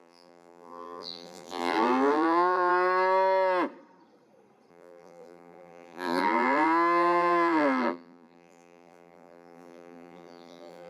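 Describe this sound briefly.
A cow mooing.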